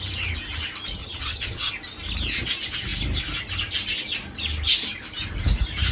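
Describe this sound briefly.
Mixed flock of aviary finches chirping and twittering, many short high calls overlapping without a break, with occasional low bumps underneath.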